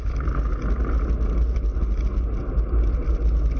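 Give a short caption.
Wind rushing over the microphone of a GoPro Hero3 riding on a moving bicycle: a loud, steady low rumble.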